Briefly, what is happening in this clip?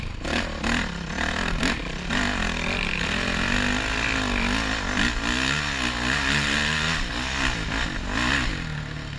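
Off-road motorcycle engine being ridden over a rough, muddy trail, its revs rising and falling with the throttle, with the bike rattling over bumps.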